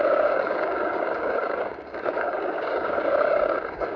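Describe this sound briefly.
Electric motor of an FPV RC car whining steadily as the car drives.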